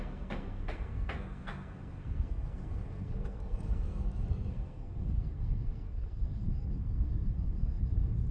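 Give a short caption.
Road traffic on a town street.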